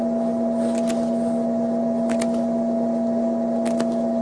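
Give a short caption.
Trading cards being handled and flicked through.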